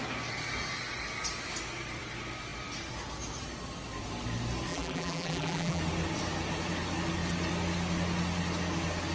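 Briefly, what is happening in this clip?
Tissue-paper converting machinery running: a steady mechanical hum.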